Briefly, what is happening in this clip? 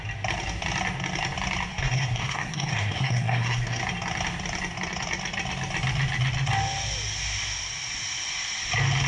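Mirage volcano attraction erupting: deep rumbling booms come in uneven pulses over a steady rushing noise.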